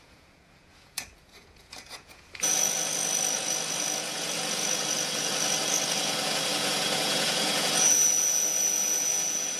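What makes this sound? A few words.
torch and lathe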